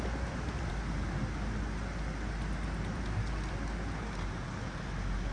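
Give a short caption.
Tsunami floodwater rushing across flooded coastal ground: a steady, noisy rush with a deep rumble underneath.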